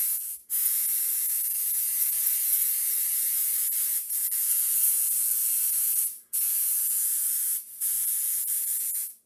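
Airbrush spraying paint: a loud, steady high hiss that stops briefly four times, about half a second in, near the middle, a little later, and just before the end.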